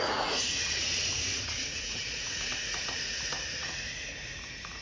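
A long breathy "shhh" hiss, imitating the roar of a hot-air balloon's burner. It holds steady for about three seconds, then fades out.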